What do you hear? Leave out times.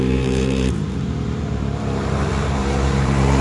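ATV engine revving hard under load through deep mud, its pitch dropping and climbing again several times as the rider backs off and opens the throttle.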